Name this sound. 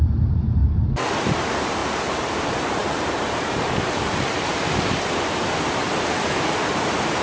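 ocean waves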